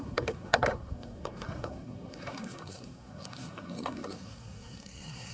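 Spinning fishing reel being handled and wound, its gears and pawl clicking, with irregular knocks of tackle against the bamboo fishing platform.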